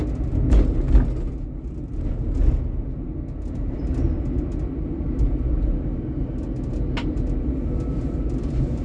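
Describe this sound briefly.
Helsinki tram running, a steady low rumble with frequent sharp clicks and knocks.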